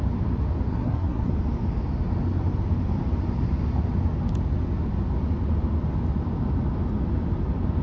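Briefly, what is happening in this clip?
Road noise inside a car cabin driving at freeway speed: a steady, loud, low rumble.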